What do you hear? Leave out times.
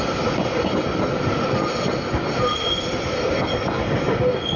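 Electric multiple-unit train running past on the tracks of a station yard, with steady wheel-and-rail rumble and clatter.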